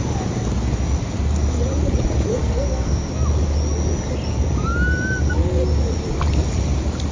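Outdoor ambience: a steady low rumble underneath, a thin high-pitched whine repeating in stretches of about half a second, and a few short bird-like chirps, with one rising-and-falling call about five seconds in.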